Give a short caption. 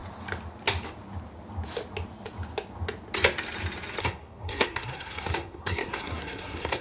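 Black rotary-dial telephone being used: the handset is picked up with a few clicks and knocks.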